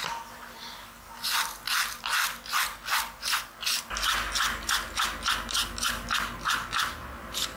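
Small stiff-bristled brush scrubbing dried mud off a die-cast metal model car, in quick strokes of about three a second that start about one and a half seconds in and stop near the end.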